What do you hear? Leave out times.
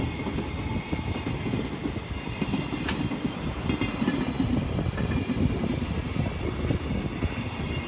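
Container freight train hauled by a JR Freight EF210 electric locomotive running past on the adjacent track.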